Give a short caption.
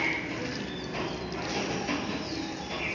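Wet eating sounds: cooked rice squished and mixed by hand with dal and curry on a steel plate, with chewing and mouth smacks, as a run of soft irregular clicks.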